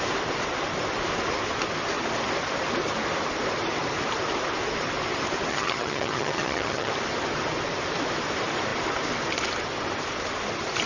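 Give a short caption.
Steady rush of flowing stream water.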